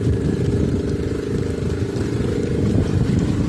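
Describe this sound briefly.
Steady rumbling wind on the microphone and the sea around a small fishing boat, with no distinct events.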